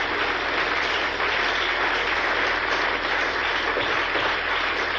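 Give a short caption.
Audience applauding after a lecture.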